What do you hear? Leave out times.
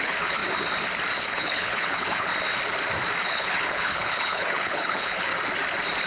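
A steady, loud rushing drone.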